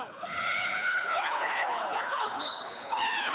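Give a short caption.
Basketball being dribbled on a hardwood gym floor during play, with many overlapping voices shouting throughout.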